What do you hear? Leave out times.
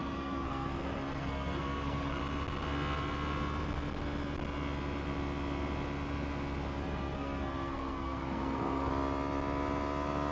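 Kawasaki Ninja 300 parallel-twin engine with aftermarket exhaust pulling at steady revs while riding, its pitch slowly rising and easing off.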